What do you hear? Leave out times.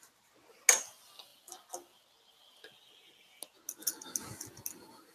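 Scattered light clicks and taps of small metal bolts and parts being handled and started by hand into the printer's aluminium frame.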